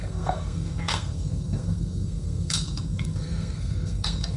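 Metal spoon clinking against a glass jar while scooping out minced garlic: a few sharp clinks, about a second and a half apart, over a steady low hum.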